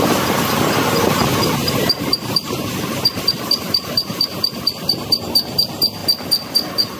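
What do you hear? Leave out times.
Metal lathe turning a large compressor crankshaft.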